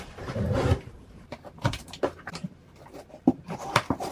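Utility knife slicing along the packing tape of a cardboard box for about a second, then the cardboard flaps rustling and knocking as they are pulled open, with a sharp tick about four seconds in.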